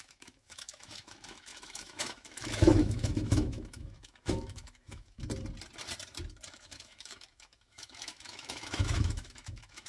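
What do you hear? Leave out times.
Scattered knocks and clatter with two louder thumps.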